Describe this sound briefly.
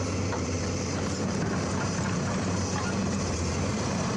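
Komatsu hydraulic excavator's diesel engine running steadily under working load as the machine digs and swings.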